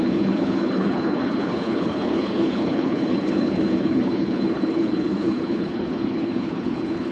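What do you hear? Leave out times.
Boeing 747-8F freighter's four GEnx turbofans running at low taxi power.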